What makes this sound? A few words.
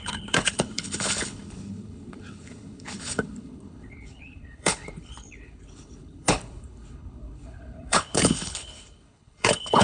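axe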